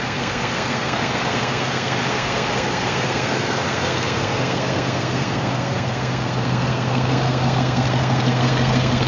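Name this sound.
car engine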